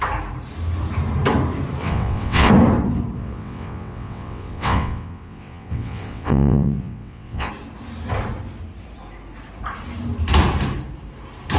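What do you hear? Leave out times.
Plywood sliding wardrobe doors pushed back and forth on a newly fitted sliding channel track: low rolling rumbles, each ending in a sharp knock as a door stops. There are about five knocks.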